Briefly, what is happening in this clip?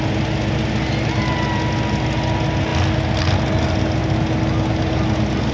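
Steady diesel engine rumble from a Kubota compact track loader working among wrecked derby cars, mixed with other engines idling, with a brief louder surge late on.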